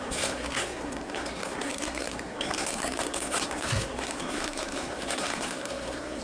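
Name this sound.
plastic bag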